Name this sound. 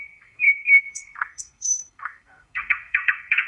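thrush nightingale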